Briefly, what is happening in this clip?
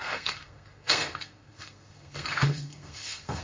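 A plastic drill housing half is handled and set down on a paper-covered bench: irregular light knocks and clicks, with paper and glove rustling between them.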